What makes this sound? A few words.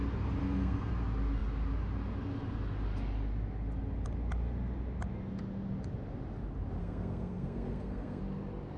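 bus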